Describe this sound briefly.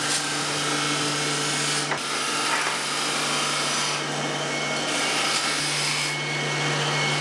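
Machinery running in a hoe-forging workshop.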